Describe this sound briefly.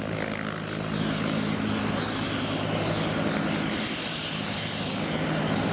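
Bell 205A-1 (civil UH-1H Huey) helicopter at takeoff power, its two-bladed main rotor beating steadily over the whine of its Lycoming T53 turboshaft as it lifts into a hover and climbs away.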